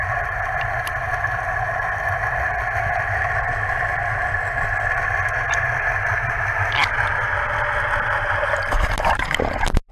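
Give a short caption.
Underwater recording of a steady engine drone from boat traffic carried through the water, holding an even pitch throughout, over a low rumble of water noise.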